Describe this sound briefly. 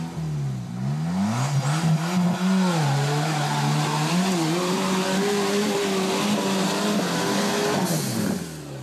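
4x4 off-road vehicle engine revving hard in two long bursts, its pitch climbing and falling under load, with a loud rushing noise over each burst, as on a steep off-road climb. In between it runs lower and quieter.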